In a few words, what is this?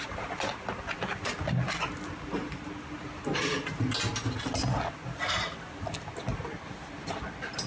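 dog claws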